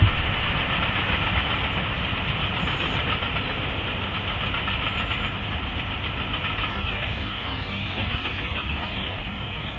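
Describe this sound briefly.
Steam locomotive hauling a train of coaches past, the sound of the engine and the rolling coaches fading steadily as it moves away.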